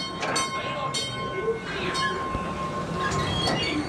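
Mine-ride train running on its track: a steady high squeal lasting most of these seconds, with a few sharp metallic clanks.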